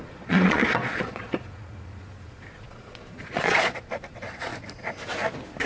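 Handling noise from a camera being picked up and repositioned: irregular knocks, scrapes and rubs with quiet gaps between them.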